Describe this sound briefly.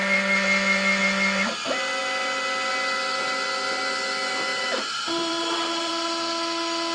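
4-axis CNC router carving wax.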